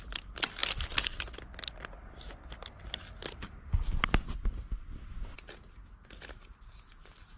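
Close rustling and crinkling handling noise as fishing line and tackle are worked by hand, with scattered sharp clicks. About four seconds in, a louder low rumble comes in and cuts off suddenly about a second and a half later.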